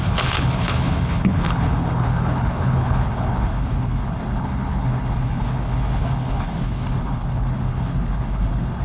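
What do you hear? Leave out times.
A steady low hum inside a parked car's cabin.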